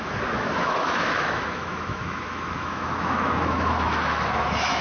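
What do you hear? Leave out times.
Ocean surf and wind.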